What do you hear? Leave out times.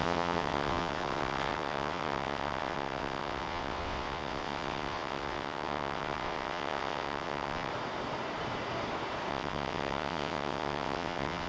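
Outboard motor of a center-console fishing boat running under way, blended with rushing water and wind in a steady wash of noise.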